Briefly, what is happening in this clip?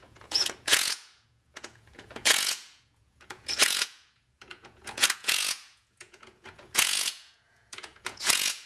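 Cordless impact driver running down the rear cover bolts on a differential case.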